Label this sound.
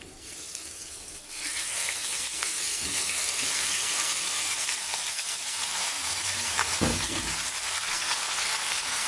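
frying food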